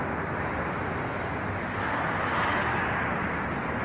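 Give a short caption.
Road traffic noise as cars drive past a pedestrian crossing.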